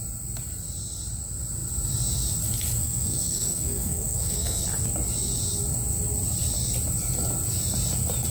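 Insects trilling outdoors: a steady high-pitched buzz with softer swells about once a second, over a low rumble.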